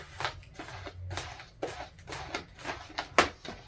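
A pink 260 latex modelling balloon squeaking and rubbing in the hands as it is twisted into bubbles, in short irregular bursts, the sharpest one about three and a half seconds in.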